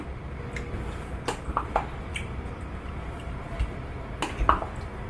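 Creamy macaroni salad being stirred with a silicone spatula in a stainless steel pot: soft squishing with a few short clicks as the spatula knocks the pot.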